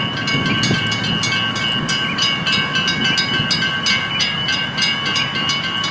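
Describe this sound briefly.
Railway level-crossing warning bell ringing rapidly and steadily, over the low rumble of a train passing over the crossing.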